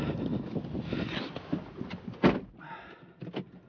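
Shuffling movement as someone climbs into a Chevrolet SUV, then the driver's door shuts with one sharp thump about two and a half seconds in. A couple of faint clicks follow in the quieter, closed cabin.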